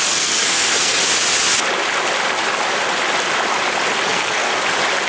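Water of a small waterfall and rocky stream rushing steadily over rocks, a loud, dense hiss. A little over one and a half seconds in, its tone changes abruptly.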